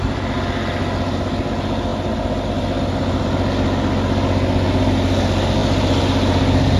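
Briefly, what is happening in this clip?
Diesel engine of an approaching EMD G22-U diesel-electric locomotive at the head of a freight train.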